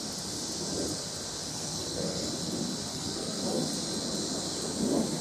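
Steady, high-pitched chorus of insects such as crickets, with soft low rustling swelling a few times.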